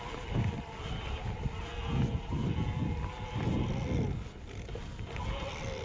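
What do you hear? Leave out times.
Mountain bike rolling fast down a grassy singletrack, with wind and trail rumble on the camera microphone and jolts from bumps. Over it, a steady high buzz from the rear freehub ratchet while coasting; it sags in pitch and cuts out several times as the bike slows or the rider pedals.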